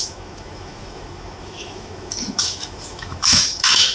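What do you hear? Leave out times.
Mains plug pulled out of a power-strip socket.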